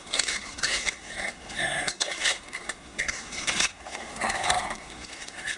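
Food preparation handling sounds: a plastic bag of grated cheese crinkling as it is handled over a glass mixing bowl, with light knocks and clinks of kitchenware, in irregular short bursts.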